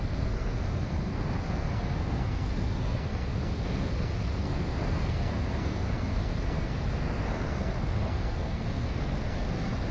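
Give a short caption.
Kawasaki jet ski under way across choppy water: a loud, steady rush of wind buffeting the microphone over engine and water noise, heaviest in the low rumble, with no changes in speed.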